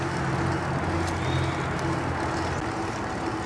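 Steady rush of wind and rolling tyre noise from a mountain bike being ridden along a trail, with a low rumble that drops away about two and a half seconds in.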